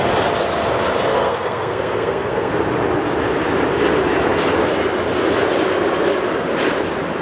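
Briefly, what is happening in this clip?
Airbus A380-861 landing on final approach, its four Engine Alliance GP7200 turbofans giving a steady jet roar. The roar's tone slowly falls in pitch as the airliner passes close by and moves on toward the runway.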